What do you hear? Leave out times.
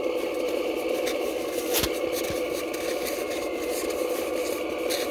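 Scale RC 6x6 truck (Cross RC KrAZ-260) crawling through snow: its drivetrain runs with a steady whine, and there are a few short clicks.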